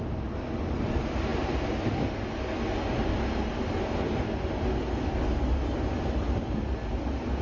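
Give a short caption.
Diesel railcar running between stations, heard from inside the passenger cabin: steady engine and wheel noise, heaviest in the low end.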